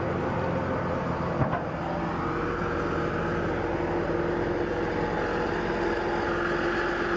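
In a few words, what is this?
truck engine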